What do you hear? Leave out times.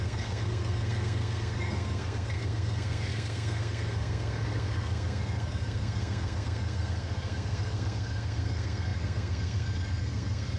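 CSX diesel freight locomotives passing close by with a steady low engine drone, giving way to freight cars rolling by on the rails.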